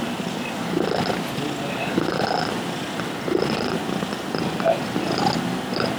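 Calico cat purring faintly, the purr swelling and fading in slow cycles about once a second.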